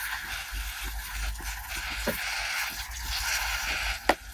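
Slime being squeezed out of a balloon's neck onto foam-bead bricks: a faint, steady wet hiss with scattered small pops and crackles.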